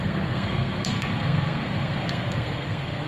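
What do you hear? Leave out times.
Small tactile push buttons on a perfboard clicking under the fingers, about eight sharp clicks, several in quick pairs, over a steady low hum.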